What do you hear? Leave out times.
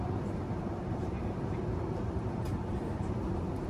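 Steady low rumble of cabin noise inside a Boeing 787-9 airliner, from its engines and the airflow.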